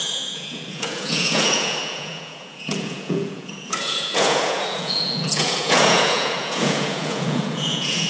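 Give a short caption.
Hardball doubles squash rally: sharp, irregular cracks of the ball off racquets and court walls, echoing in the court, with short high squeaks of court shoes on the floor.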